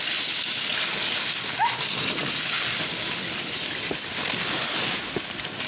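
Skis sliding and scraping over packed snow, a continuous gritty hiss with small clicks, and a short rising squeak about two seconds in.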